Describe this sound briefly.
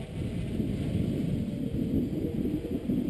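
Strong wind buffeting the microphone, a loud, gusty low rumble that swells and dips.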